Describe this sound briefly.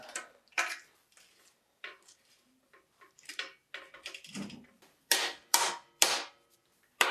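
Metal bicycle parts and hand tools clicking and clinking as components are taken off a 1991 Ritchey Ultra mountain bike.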